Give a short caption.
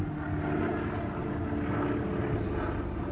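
A steady, low engine drone runs throughout.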